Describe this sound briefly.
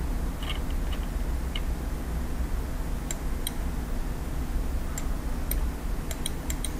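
Computer mouse clicking and its scroll wheel ticking.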